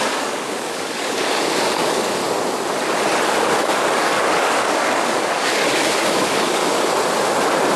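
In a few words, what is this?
ocean waves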